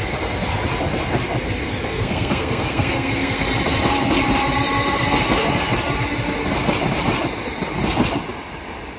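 Electric multiple unit running past on the main line, its wheels clattering over the track with a steady hum beneath. The sound drops off sharply about eight and a half seconds in as the last carriage goes by, then fades away.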